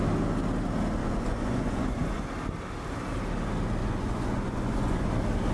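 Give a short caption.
Vehicle engine and running noise heard from inside the cabin while driving over desert sand. The engine note rises and falls as it changes speed.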